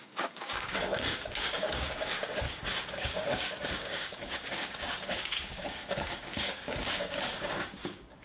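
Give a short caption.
Rapid, irregular scratching and scraping strokes of hand work at a plywood wall and board ceiling, with small clinks.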